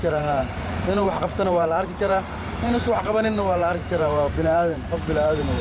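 A man talking continuously into a microphone, over a steady low rumble of street traffic.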